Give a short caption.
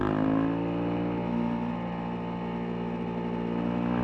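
KTM 690 Duke R's single-cylinder engine, breathing through an Akrapovic slip-on with the cat removed, accelerating hard through the gears with quick-shifted upshifts: the pitch climbs and drops a step at each shift.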